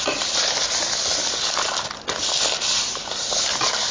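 Buttery wrapper paper being rubbed around the inside of a parchment-lined metal cake pan: a steady rustling scrape, with a couple of light knocks against the pan.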